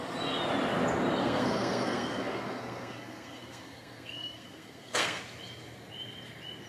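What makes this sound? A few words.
birds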